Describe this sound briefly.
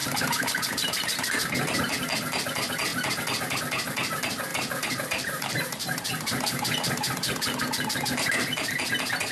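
Glass model steam engine.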